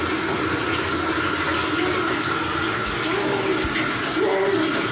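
Bathtub filling from the tap: a steady rush of running water.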